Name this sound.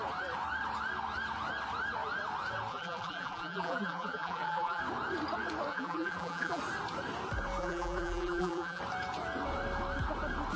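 siren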